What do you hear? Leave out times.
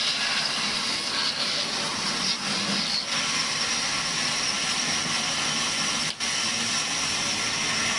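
Band saw running steadily as it rips lengthwise through a long, weathered wooden beam, with a constant high hiss of the blade cutting.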